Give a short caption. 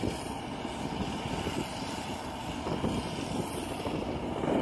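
New Holland 8080 combine harvester running as it cuts and threshes ripe rice: a steady machine drone, with uneven low surges now and then.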